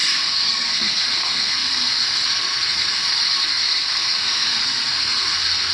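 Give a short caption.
Recorded steam sounds from a model GWR 28xx 2-8-0 locomotive's sound decoder, played through a small speaker in the tender: a steady simmering hiss.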